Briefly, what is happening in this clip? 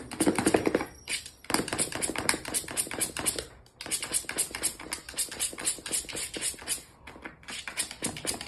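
Small dog rummaging with its head inside a wastebasket, after a toy: a rapid stream of rustling and tapping against the bin, broken by a few short pauses.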